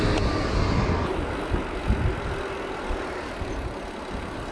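A car's engine running close by, a low steady hum that fades away about a second in, followed by wind and road noise from a bicycle rolling on, with a few low bumps.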